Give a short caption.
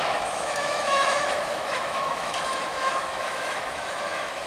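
Freight cars rolling slowly along the track, steel wheels clicking over the rail joints, with a metallic squeal that comes and goes from the wheels.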